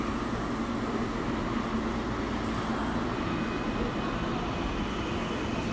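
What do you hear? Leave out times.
Running noise of a Tokyo Metro Marunouchi Line 2000-series subway train under way: a steady, dense rumble of wheels on rail and traction motors.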